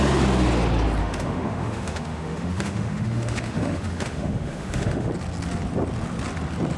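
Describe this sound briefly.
Roller skate wheels rolling on asphalt: a steady rumble with scattered ticks. A motor vehicle passes.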